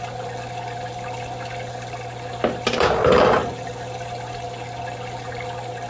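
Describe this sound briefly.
Water from a submersible pump running steadily through a 3D-printed hydroponic tower and trickling back into its bucket reservoir, with a low steady hum.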